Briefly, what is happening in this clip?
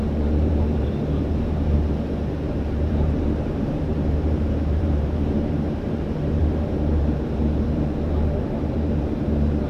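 A Fokker 50's turboprop engines and propellers running at taxi power, heard from inside the cabin beside the engine. It is a steady low propeller drone whose deepest note wavers slightly.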